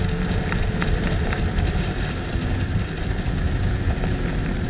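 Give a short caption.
Sea-Doo personal watercraft engine running at low throttle.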